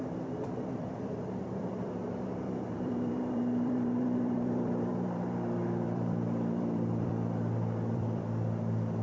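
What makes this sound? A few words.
engine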